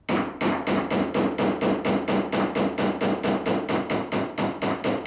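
Pneumatic impact wrench hammering in a rapid, even rhythm, starting about half a second in, as it works a fastener on a wing harrow's drive hub.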